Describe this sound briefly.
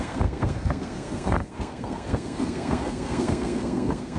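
Passenger train coach rolling along the track, heard at an open coach door.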